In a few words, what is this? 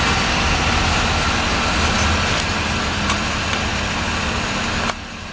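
car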